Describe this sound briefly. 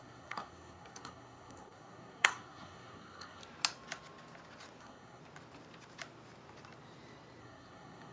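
Irregular sharp metallic clicks and taps of an Allen wrench working screws loose and small metal parts being handled while a scooter mudguard bracket is unbolted, with a few louder knocks.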